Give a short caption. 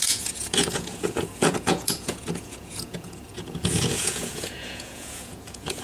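Sharp plastic clicks and knocks of a Transformers Power of the Primes Swoop action figure being handled.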